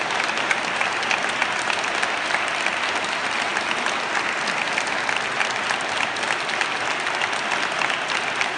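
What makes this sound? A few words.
audience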